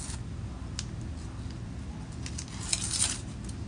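Craft tape being peeled off a stencil transfer and crumpled by hand, in short faint rustling bursts near the start and again about three seconds in, with a few small clicks.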